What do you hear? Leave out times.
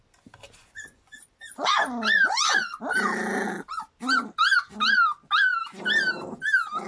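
Three-week-old Standard Poodle puppies squealing and whimpering in quick high-pitched runs, mixed with short low growls as they play.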